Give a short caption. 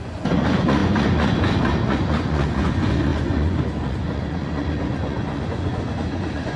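Freight cars (covered hoppers and tank cars) rolling past on steel wheels, clattering rhythmically over the rail joints.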